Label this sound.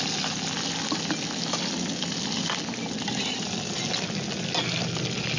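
frying prawns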